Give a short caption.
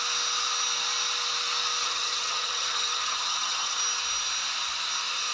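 Kärcher WD1 wet-and-dry vacuum cleaner running steadily with a high motor whine as its floor nozzle is worked across a hard floor, with a few brief clicks along the way.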